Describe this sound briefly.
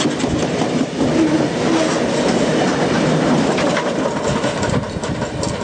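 A Class 66 diesel locomotive, with its two-stroke V12 engine, passes and hauls a long rake of PCA tank wagons by. The wheels make a rhythmic clickety-clack over the rail joints, with some squealing.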